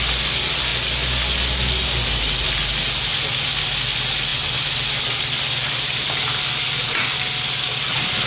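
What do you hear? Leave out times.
Mud crabs deep-frying in a wok of hot oil, with a steady sizzle.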